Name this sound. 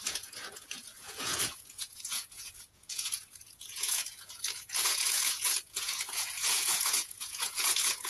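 plastic bag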